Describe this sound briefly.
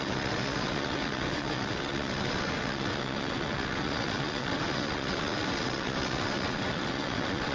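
Onboard sound of an FPV model plane in flight: steady rushing airflow over the airframe, with the motor and propeller whining at a high pitch that drifts slightly with throttle.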